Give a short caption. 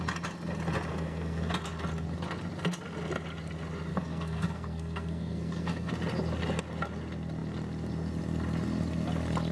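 Komatsu PC45 mini excavator's diesel engine running steadily under working load while its bucket digs into broken stone, with rocks clattering and knocking again and again.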